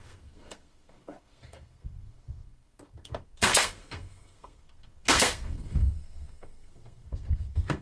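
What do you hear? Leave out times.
Knocks and clunks of boards and hand tools being handled, with a few loud sharp strikes.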